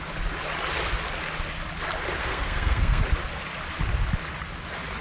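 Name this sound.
waves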